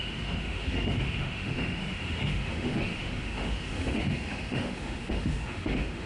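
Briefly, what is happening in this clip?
Train rolling along the track, wheels knocking irregularly over the rails, over a steady hiss.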